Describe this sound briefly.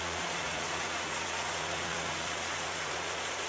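Ground firework wheel spinning and spraying silver sparks, giving a steady, loud hiss.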